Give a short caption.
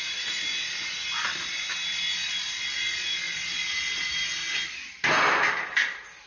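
Small electric motors of a toy RC helicopter whining as the rotors spin.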